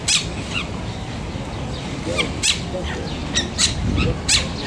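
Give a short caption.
Monk parakeets calling.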